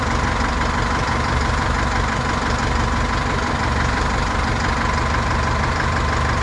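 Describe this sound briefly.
Diesel wheel loader engine idling steadily, with a thin steady whine over the low rumble.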